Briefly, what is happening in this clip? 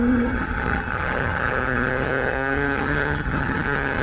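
Suzuki GSX-R1000's inline-four engine running hard at speed, heard from on board.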